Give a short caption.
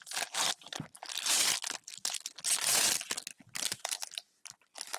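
A trading-card box is cut open with a small blade.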